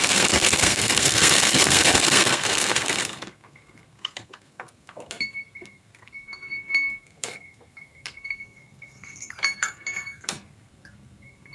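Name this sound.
paper, bells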